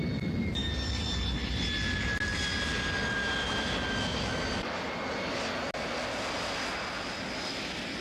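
Jet noise from a Shenyang F-6 (Chinese-built MiG-19) fighter's twin turbojets as it lands and rolls out. It is a loud, steady rush with high whines that glide slowly down in pitch. The sound changes abruptly twice and cuts off suddenly near the end.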